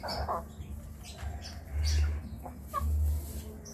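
Young Sussex and Wyandotte hens clucking and chirping softly, with a short clear note about three seconds in. Two spells of low rumble come about two and three seconds in.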